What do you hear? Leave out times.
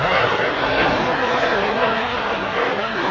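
Twin-engine jet airliners at takeoff thrust.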